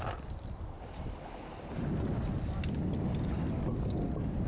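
Wind rumbling on the microphone, louder from about two seconds in, with a few light clicks and taps scattered over it.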